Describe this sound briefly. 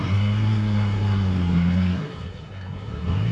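Jeep Cherokee XJ engine revving hard in bursts as it tries to drive its mud-tyred wheels through deep mud.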